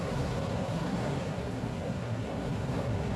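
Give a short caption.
Rushing snowmelt mountain creek cascading over rocks.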